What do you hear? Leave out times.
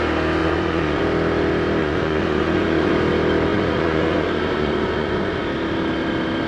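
Honda PCX160 scooter's single-cylinder engine running while riding, its pitch shifting up and down several times with the throttle, under steady wind rush.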